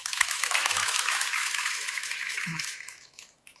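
Studio audience applauding, tapering off and fading out about three seconds in.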